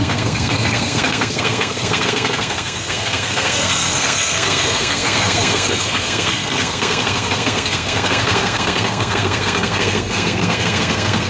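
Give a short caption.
Big Thunder Mountain mine-train roller coaster rattling and clattering along its track in a steady, loud din of fast knocks, with wind rushing over the microphone.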